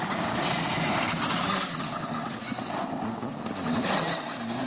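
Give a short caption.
A Škoda Fabia rally car at full stage pace. The engine revs climb and fall several times as it shifts and lifts for corners, and tyres scrabble and slide on loose dirt and gravel between the revs.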